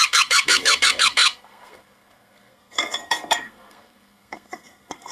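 Baby parakeet giving a fast, loud run of squeaky begging calls, about seven a second, each call falling in pitch, while being hand-fed; the calls stop about one and a half seconds in. A few short, quieter clicks and rasps follow later.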